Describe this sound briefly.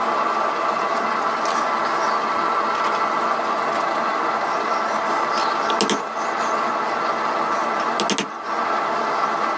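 Carving chisel pressed by hand into a wooden gunstock to make stab cuts along a carved outline. It gives about ten sharp clicks at irregular intervals, a few in quick pairs, over a steady background hiss.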